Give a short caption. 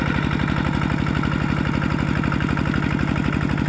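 Single-cylinder Kubota RT120 diesel engine of a two-wheel walking tractor running steadily with an even, rapid firing beat as the tractor works through paddy mud.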